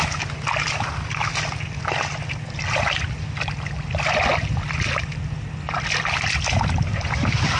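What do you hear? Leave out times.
Hands groping and splashing in shallow muddy water.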